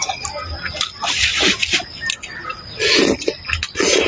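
Close-up mouth sounds of a man eating soft, fatty fish-head pieces in sour soup: slurping them off a spoon and chewing, in two or three short noisy runs.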